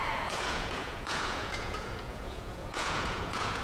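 Badminton rally: rackets striking the shuttlecock with sharp cracks, about four hits, two close together early on and two more near the end.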